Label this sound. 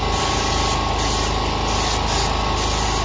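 generator, spray gun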